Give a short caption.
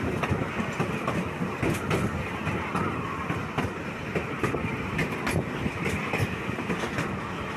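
Riding in an open gondola car of a heritage train.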